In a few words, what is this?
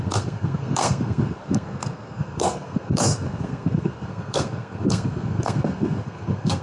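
slime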